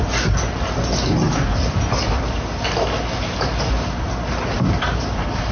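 Cold ground pork squelching and slapping as it is kneaded by hand in a stainless steel bowl, in soft irregular bursts, with a sharper knock about four and a half seconds in.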